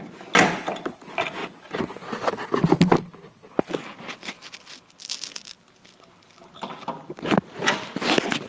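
Small metal hardware being handled: washers, a lock washer and a nut clinking and scraping as they are fitted onto a bolt, in irregular taps and scrapes with a few sharper knocks.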